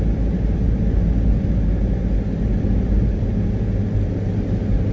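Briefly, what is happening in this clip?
Steady low rumble of a car's engine and tyre noise, heard from inside the cabin while driving on a wet road.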